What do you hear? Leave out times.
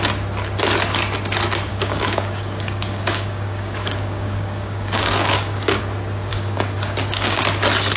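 Plastic marker pens clicking and clattering against each other as a hand rummages through a pile of them, in two bouts of rattling.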